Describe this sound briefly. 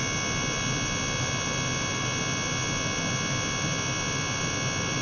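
Small liquid-circulation gear pump running steadily.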